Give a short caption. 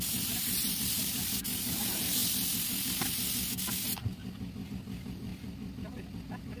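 Steady low hum of a running machine under two long bursts of hissing compressed-air spray.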